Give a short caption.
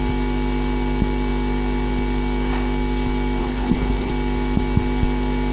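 Steady electrical mains hum made of several constant tones, broken now and then by faint short clicks.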